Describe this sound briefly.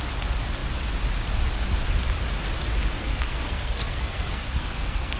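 Steady rain falling on wet gravel and puddles, with scattered single drop clicks over a constant low rumble.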